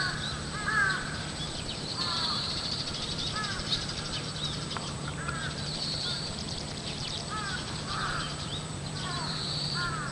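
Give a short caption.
Crows cawing in repeated runs of short calls that sound like laughter, over a steady low hum.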